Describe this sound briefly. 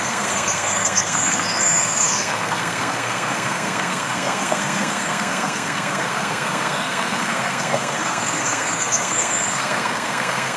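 Shallow stream babbling steadily over stones.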